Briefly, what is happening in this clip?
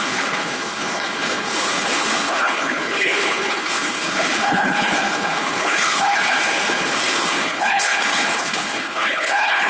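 Ice hockey skates scraping and carving on rink ice, with sticks and pucks clacking, under indistinct voices in the rink.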